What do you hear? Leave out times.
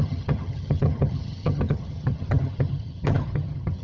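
Fireworks display.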